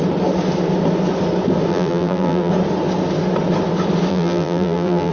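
Egg whites sizzling steadily in a frying pan, with a few light taps of a spatula against the pan.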